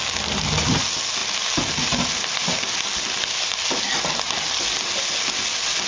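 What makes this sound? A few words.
frying onions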